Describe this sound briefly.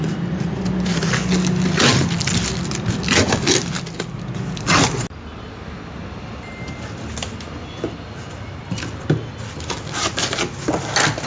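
A taped cardboard box being opened by hand: packing tape and plastic wrap peeled and crinkled, and cardboard scraped, in a string of sharp crackles and scrapes.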